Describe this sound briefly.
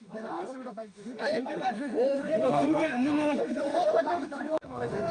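Several young men talking over one another in a group.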